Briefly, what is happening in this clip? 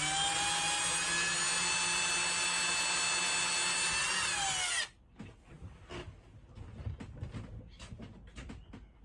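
Cordless drill boring a hole into soft timber: several quick short blips.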